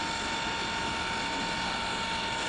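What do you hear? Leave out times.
Reading & Northern 425, a 4-6-2 Pacific steam locomotive, standing with a steady whine and hiss from its running equipment.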